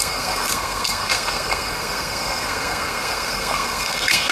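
Steady high-pitched drone of insects such as crickets, with a few faint clicks about a second in and two sharp clicks near the end.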